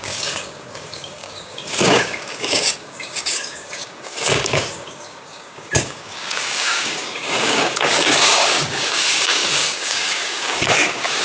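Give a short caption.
Cat shifting about inside a cardboard box: irregular scrapes, rustles and taps against the cardboard and floor.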